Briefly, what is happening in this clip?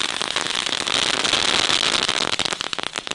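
Category 1 crackling fireworks going off.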